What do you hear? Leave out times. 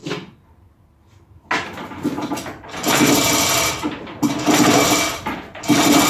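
Hand-operated chain hoist being worked.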